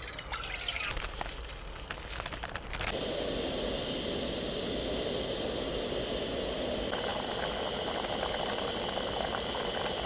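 Water poured from a bottle into an aluminium saucepan, splashing and rising in pitch as the pot fills. About three seconds in, a click, then a steady hiss as the pot of soup heats up and begins to simmer.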